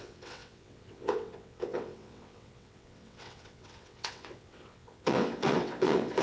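Plastic vegetable chopper box being worked by hand. There are a few soft clicks and knocks as the lid is lined up over a piece of potato. Then, from about five seconds in, comes a quick run of loud, sharp knocks, about three a second, as the lid is forced down hard to push the potato through the dicing grid.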